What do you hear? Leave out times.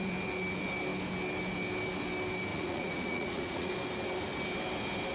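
Industrial rotary drum dryer for a wood-pellet line running.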